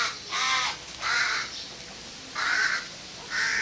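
A crow cawing five times: three caws about half a second apart, then two more spaced about a second apart.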